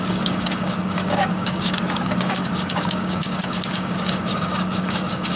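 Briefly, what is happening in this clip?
Scattered metallic clicks and clinks as the threaded nuts and caps of a fuel-injector puller tool are turned and loosened by hand on the engine.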